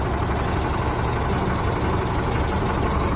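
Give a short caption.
1993 Chevrolet Kodiak dump truck's engine idling steadily.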